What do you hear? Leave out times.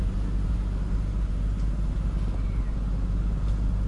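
A small Hero Honda motorcycle's engine running steadily while riding at low speed.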